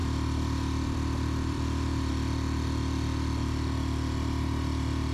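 Mercury F3.5 four-stroke single-cylinder outboard motor running steadily, pushing an inflatable boat. The motor chokes when given more throttle, which the owner most likely puts down to the carburettor.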